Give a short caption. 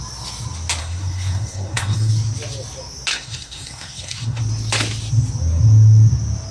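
Leaves being snapped and pulled off a freshly cut rose apple (jambo) branch by hand.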